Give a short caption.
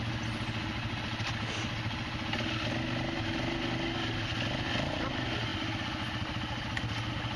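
Quad (ATV) engine running steadily at low speed as the machine is crept down a steep, rutted bank, its pitch rising and falling slightly.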